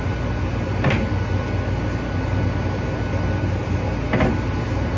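Raw lamb chops handled and turned over on a wire cooling rack, giving two faint knocks, about a second in and near the end, over a steady low hum.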